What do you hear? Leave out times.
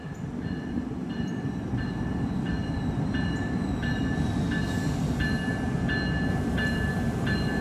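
NJ Transit ALP-46A electric locomotive hauling a passenger train past at low speed, its rumble growing steadily louder as it approaches.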